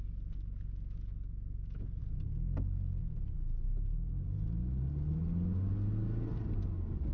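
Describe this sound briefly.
Subaru Impreza GDB's turbocharged flat-four engine heard from inside the cabin. It idles steadily while the car waits at a light.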